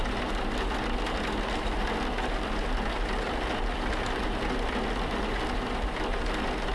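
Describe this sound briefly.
Steady rain falling on window glass over a low, even hum.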